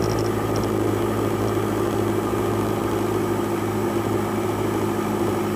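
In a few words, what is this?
aircraft engine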